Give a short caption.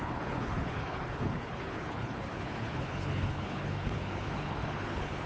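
Steady city road traffic.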